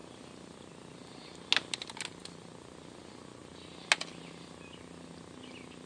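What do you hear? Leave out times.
Light metallic clicks as a keyway broach and its shim are handled.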